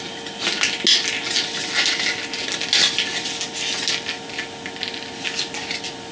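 Plastic casing parts of a dismantled pocket PC being turned over in the hands: scattered small clicks and rustles, the sharpest about half a second in.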